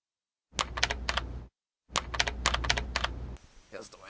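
Typing on a computer keyboard: two quick runs of keystrokes, the first about a second long and the second about a second and a half, with a short pause between.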